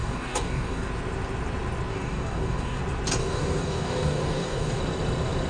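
Commercial soft-serve ice cream machine running steadily, its motor and compressor humming while soft serve is drawn into a cone. Two sharp clicks, about half a second in and just after three seconds, come from the machine's controls and draw handle being worked.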